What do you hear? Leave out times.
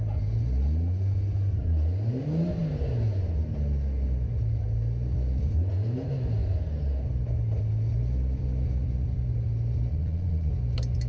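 Toyota GT86 drift car's engine heard from inside the cabin: running hard at high revs with heavy road and tyre noise.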